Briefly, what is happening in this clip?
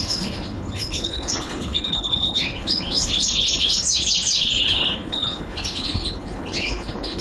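European goldfinches chirping in rapid high twitters throughout.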